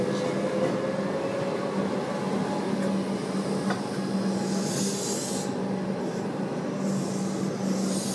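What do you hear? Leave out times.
Melbourne suburban electric train rolling slowly along the platform: a steady low hum under repeated rasping, scraping bursts from its wheels on the rails.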